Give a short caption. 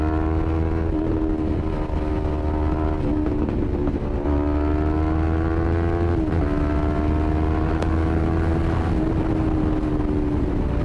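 Yamaha YZF-R3's parallel-twin engine through an Akrapovič full exhaust at highway speed, its pitch climbing and easing off several times as the throttle is worked.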